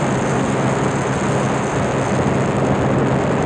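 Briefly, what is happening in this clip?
Sea-Doo Spark personal watercraft's 900 HO ACE three-cylinder engine running steadily at speed, with wind and water rushing past the microphone.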